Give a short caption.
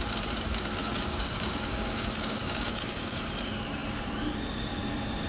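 Haas DS30SSY CNC lathe turning heat-treated 4340 steel bar stock under flood coolant: a steady machine and coolant-spray noise with fine ticking.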